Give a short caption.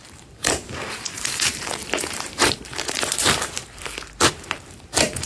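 Hands kneading and stretching a large mass of glossy slime mixed with foam beads, giving irregular sharp pops and clicks with crackling, sticky tearing sounds in between.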